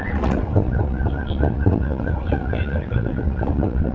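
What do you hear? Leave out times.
Osaka Metro 22 series subway train running, heard from inside the car.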